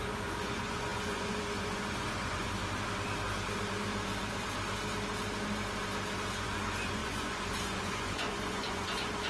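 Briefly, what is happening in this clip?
Tractor engine idling steadily.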